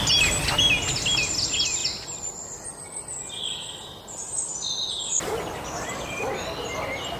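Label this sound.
bird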